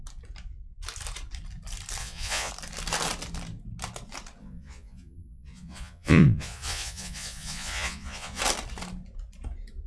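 Trading card pack wrappers crinkling and tearing as packs are ripped open and handled, in irregular crackles. About five and a half seconds in, a brief sound that falls in pitch is the loudest moment.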